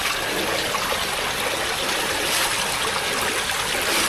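Small mountain stream running steadily, a continuous trickling rush of water.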